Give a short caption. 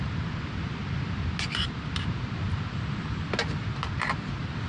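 A metal spoon clinks and scrapes against a small metal camping pot while filling is scooped out.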